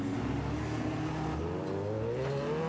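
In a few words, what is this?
race car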